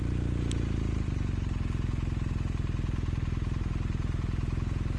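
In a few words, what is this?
motorcycle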